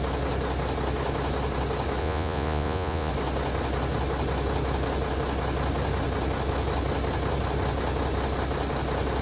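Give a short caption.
Mack Granite truck's diesel engine running steadily, a low drone that holds an even pitch and level throughout.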